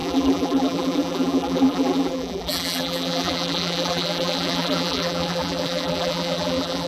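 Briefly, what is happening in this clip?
JCB tracked excavator working.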